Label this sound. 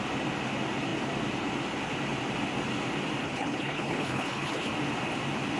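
machine hum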